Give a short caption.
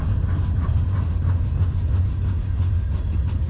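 Freight cars of a manifest train rolling past: a steady rumble with the rhythmic clickety-clack of steel wheels over the rail joints.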